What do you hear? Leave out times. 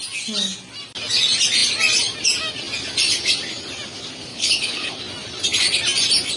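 Many small cage birds in an aviary chirping together in overlapping bursts of high twittering.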